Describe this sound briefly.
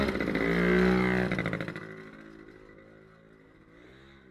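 A motor vehicle engine passing close by, revving up and down.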